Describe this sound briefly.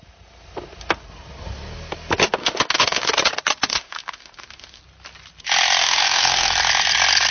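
A car tyre rolling slowly over objects on asphalt and crushing them one after another.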